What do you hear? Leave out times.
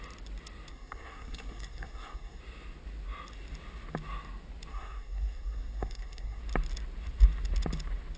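Low rumble and rustle of a head-mounted camera moving with a climber on sandstone, with scattered light clicks of climbing gear and shoes against the rock.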